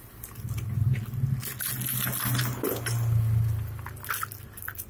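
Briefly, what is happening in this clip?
Crinkling and rustling of a plastic bag and foam packing as a riflescope is handled in its box, with scattered clicks and knocks.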